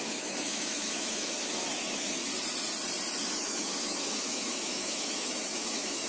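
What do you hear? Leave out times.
High-pressure washer jet spraying water in a steady, loud hiss.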